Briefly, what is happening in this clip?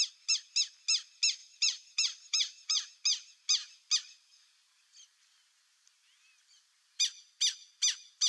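Buff-necked ibises calling in chorus.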